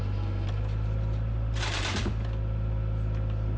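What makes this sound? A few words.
sickle bar mower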